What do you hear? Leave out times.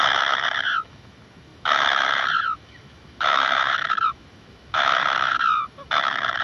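Kingfisher nestlings calling in the nest.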